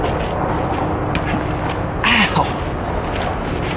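A person cries out "Ow!" a little past halfway, a short cry that rises and then falls in pitch. The background is otherwise quiet, with one sharp click about a second earlier.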